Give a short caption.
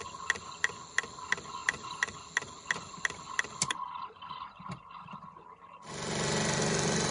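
Toy washing machine on its final spin.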